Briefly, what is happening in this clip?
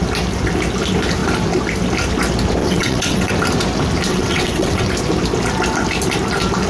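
Chicken korma gravy bubbling in a large aluminium pot, with a metal ladle clinking and scraping against the pot as it is stirred, a knock now and then.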